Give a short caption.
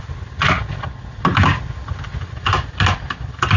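Typing on a computer keyboard.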